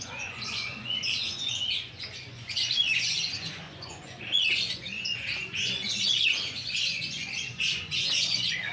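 Many caged lovebirds calling at once: shrill, overlapping chirps and squawks in a continuous chatter.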